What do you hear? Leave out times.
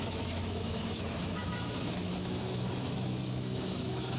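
Motor vehicle engine running with a steady low hum, over general street traffic noise.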